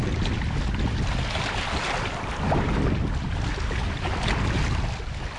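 Wind buffeting the microphone with a heavy rumble, over small waves of choppy sea water splashing and washing against rocks.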